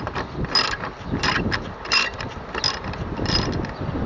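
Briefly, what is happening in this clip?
Hand ratchet and socket undoing a bolt, the pawl clicking on each return swing.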